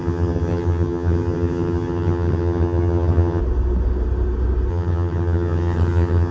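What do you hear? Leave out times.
Road noise inside a car's cabin at highway speed: a steady low rumble of tyres and engine with a steady hum running through it.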